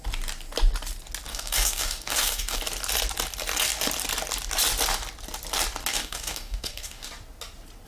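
Foil wrapper of a Topps Jumbo football card pack crinkling and tearing as it is ripped open by hand. The crackling rustle starts about half a second in, is thickest in the middle and dies down about seven and a half seconds in.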